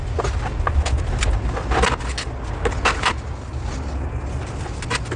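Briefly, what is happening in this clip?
Irregular clicks and knocks as wet cement-soaked cloth is worked by gloved hands in a plastic basin, with scissors in the basin, over a steady low rumble.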